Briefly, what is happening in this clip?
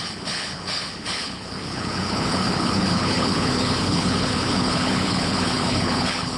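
C11-class steam locomotive (C11 325) running, heard from a car driving alongside: a rapid, even beat of exhaust chuffs over road and wind noise.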